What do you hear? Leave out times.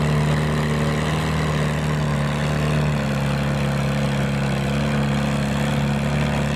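Farmall H tractor's four-cylinder engine working hard under load as it pulls a weight-transfer sled, running loud and steady, its pitch sinking slowly as the sled bears down.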